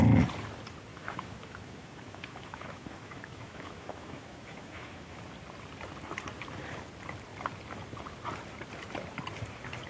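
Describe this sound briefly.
A dog growling over a shared pile of tortillas, guarding the food from the other dogs. There are three growls.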